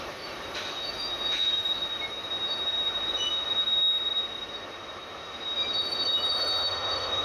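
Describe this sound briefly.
A train running through the station with a steady high-pitched wheel squeal over the rumble of the wheels.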